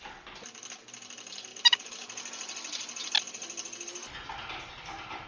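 Hydraulic engine crane raising a steel lift runway on a strap: a fast run of light mechanical ticking and creaking, with two sharper metallic clicks near the middle.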